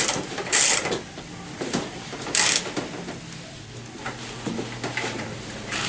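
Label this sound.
ratchet wrench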